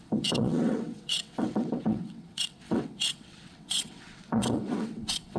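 Large tailor's shears cutting through jacket canvas, trimming away the seam allowance along the front edge: a series of short snips of the blades, roughly two a second.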